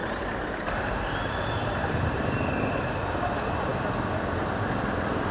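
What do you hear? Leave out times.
Steady outdoor street noise with the low rumble of traffic and vehicle engines.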